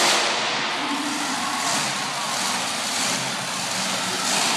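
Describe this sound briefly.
Monster truck's engine running and revving hard, its pitch rising and falling.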